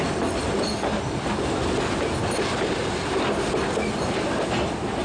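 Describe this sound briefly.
Freight train's gondola wagons rolling past: a steady rumble of steel wheels on rail with clickety-clack over the rail joints.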